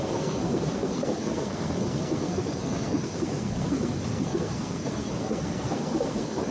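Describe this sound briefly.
Steady bubbling, trickling water sound, even throughout.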